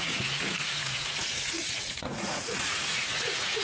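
Steak sizzling in a hot frying pan, a steady hiss, with a short sharp click near the start.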